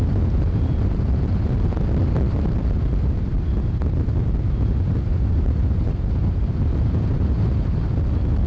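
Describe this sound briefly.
Fiberglass bass boat running at speed: a steady, loud low rumble of wind buffeting the microphone mixed with the outboard motor and the hull on the water.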